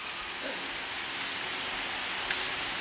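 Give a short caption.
Kendo kiai shouts.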